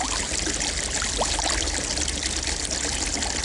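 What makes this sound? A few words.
running water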